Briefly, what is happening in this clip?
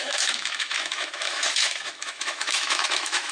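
Plastic bag of grated cheese crinkling and rustling as it is handled and shaken out over a pizza.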